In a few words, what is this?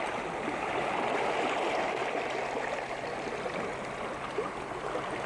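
ocean waves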